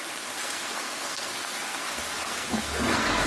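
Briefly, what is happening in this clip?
A steady, even hiss.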